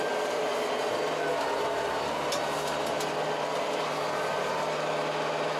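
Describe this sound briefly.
Tractor engine running steadily, heard from inside the cab while the tractor works a field, with a few sharp clicks and rattles from the cab.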